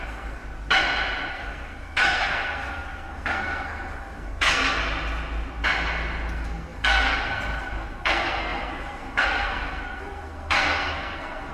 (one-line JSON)
{"title": "Ola checks the echo, Old drain tunnel Łódź, Poland - Ola checks the echo, drain tunnel ?ód?, Poland", "date": "2012-04-05 12:50:00", "description": "Aleksandra trying to define the echo of a oval shaped drain tunnel under the freedom square of Lodz. Made during a sound workshop organzied by the Museum Sztuki of Lodz", "latitude": "51.78", "longitude": "19.45", "altitude": "209", "timezone": "Europe/Warsaw"}